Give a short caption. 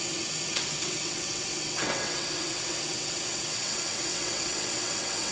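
Lift-start DC TIG welding arc on 3 mm stainless steel plate at 100 amps, powered by a Daesung MIG-120SE inverter welder with argon shielding: a steady hiss with a faint hum, burning as a stable arc.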